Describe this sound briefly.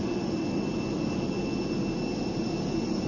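Loud, steady jet aircraft noise.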